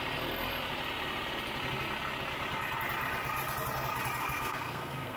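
Vintage Ski-Doo snowmobile's single-cylinder two-stroke engine running under throttle as the sled moves across snow, then dropping back toward idle about five seconds in as the sled stops.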